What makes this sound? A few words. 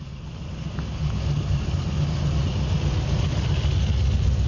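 car engine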